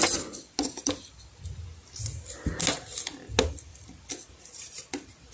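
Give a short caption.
Plastic paint markers clicking against each other and crinkling wrapping being opened, in short bursts.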